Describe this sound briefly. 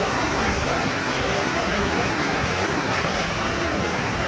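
Steady rush of running water, an even loud noise with no breaks.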